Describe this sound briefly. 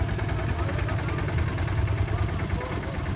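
Two-wheel walking tractor's single-cylinder diesel engine idling steadily with a low, even chug.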